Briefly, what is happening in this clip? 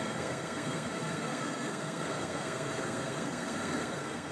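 Helicopter in flight heard from inside the cabin: a steady rush of turbine engine and rotor noise with several even, high whining tones running through it.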